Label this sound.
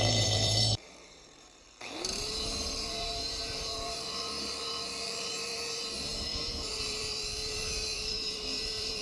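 angle grinder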